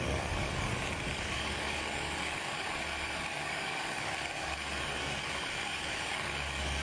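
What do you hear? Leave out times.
Radio-controlled helicopter in flight, heard from a camera mounted on the helicopter itself: the motor, gears and rotor give a steady whine over a rushing noise.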